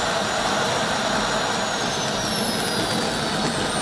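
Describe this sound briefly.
Small gas-turbine engine of a radio-controlled model jet running on the ground, heard close up from on board.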